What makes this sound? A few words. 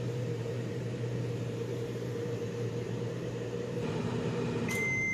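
microwave oven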